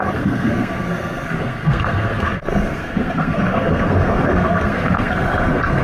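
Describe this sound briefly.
Scuba divers' regulators breathing underwater: exhaled bubbles gurgling over a steady muffled hiss, heard through an underwater camera housing.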